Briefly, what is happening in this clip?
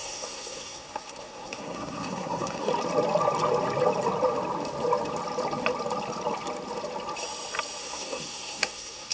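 Scuba diver breathing through a regulator underwater.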